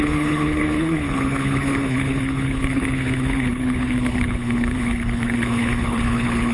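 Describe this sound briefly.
Moto3 racing motorcycle's engine running hard at high revs, heard from a camera mounted on the bike, with wind rushing over the microphone. The engine note holds nearly steady.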